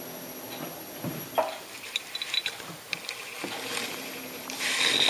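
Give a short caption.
Potter's wheel turning slowly, with light taps and clicks as a fingertip nudges a slipped beaker towards the centre of the wheel head.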